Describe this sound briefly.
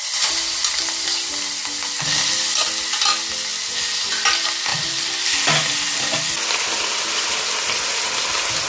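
Chunks of meat sizzling in hot oil in a stainless steel pot as they brown.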